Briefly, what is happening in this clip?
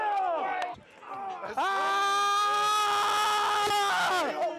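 Football players yelling long, drawn-out hollers on the practice sideline: two sustained held calls with shorter rising and falling shouts between them.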